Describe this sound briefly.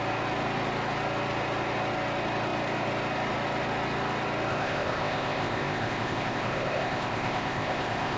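Harbor Freight Predator 8750 watt inverter generator's gasoline engine running at a steady speed, without changes in pitch or level.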